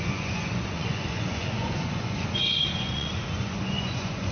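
Steady rumble of road traffic going by, with a brief high tone about two and a half seconds in.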